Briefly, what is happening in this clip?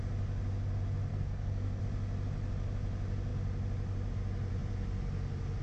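Engine and propeller of a single-engine light aircraft droning steadily, heard inside the cockpit on final approach to landing.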